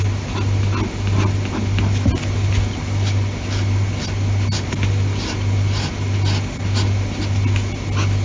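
Felt-tip pen scratching faintly on paper in many short, quick strokes as rows of small diagonal lines are drawn. A faint low hum pulses about twice a second underneath.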